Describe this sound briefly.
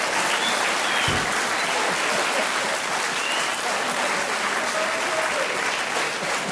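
Studio audience applauding steadily after a joke's punchline.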